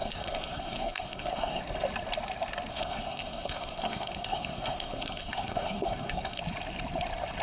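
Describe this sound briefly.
Shallow seawater heard underwater: a steady muffled wash with a constant hum-like band, dotted all through with scattered sharp clicks and crackles.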